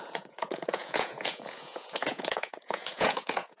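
Clear plastic figure packaging crinkling and clicking as it is handled and opened, a run of irregular sharp clicks and rustles.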